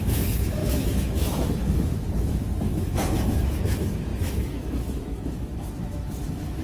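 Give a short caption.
Freight train of covered grain hopper cars rolling past close by: a steady low rumble of steel wheels on the rails, with irregular clicks and clanks from the wheels and cars.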